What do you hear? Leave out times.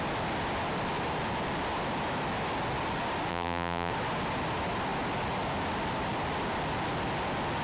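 Steady, loud wind rush buffeting a bike-mounted camera's microphone as a road bike descends at speed.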